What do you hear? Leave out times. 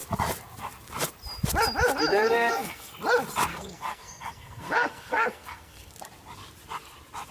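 Rottweiler barking several times.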